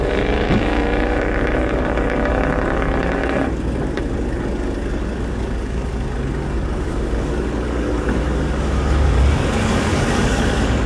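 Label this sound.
4x4 engine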